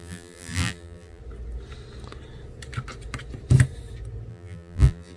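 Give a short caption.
Thin metal blade of a prying tool scraping and clicking along the edge of an iPhone 8 as the screen is pried up from the frame, with a few sharper clicks.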